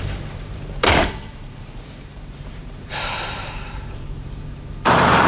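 A telephone handset is put down onto the cradle of a rotary desk phone, making a single sharp thunk about half a second in. Near the end, steady street traffic noise cuts in suddenly, with a few sharp clicks of a car door handle.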